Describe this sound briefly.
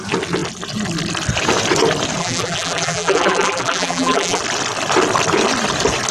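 Broth with shredded bamboo shoot and pork boiling and sloshing in a metal kadai as a fork stirs and turns it, with light clinks and scrapes of the fork against the pan.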